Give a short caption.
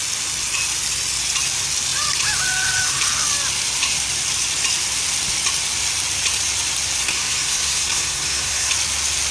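Impact-type rain gun sprinkler spraying: a steady loud hiss of the water jet.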